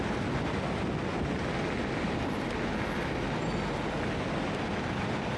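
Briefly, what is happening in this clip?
Turbofan engines of an Embraer jet airliner at takeoff power on its departure roll.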